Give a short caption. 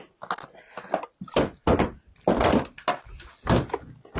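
A cob pony nosing and mouthing a phone held up to his face: a series of irregular knocks and bumps from his muzzle against the phone.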